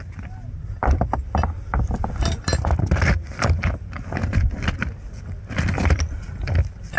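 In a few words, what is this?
hammer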